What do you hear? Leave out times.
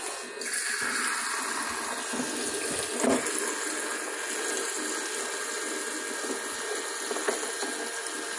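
Water running from a toy sink's faucet into its basin, with small splashes and knocks as a monkey washes things in it.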